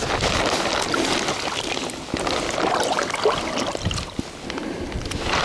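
Irregular water splashes and drips as a gill net is hauled up by hand out of shallow sea water, with a louder splash near the end.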